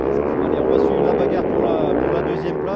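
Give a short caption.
Several racing motorcycles' engines revving as a pack accelerates past, the pitch climbing and dropping with throttle and gear changes, overlapping engine notes.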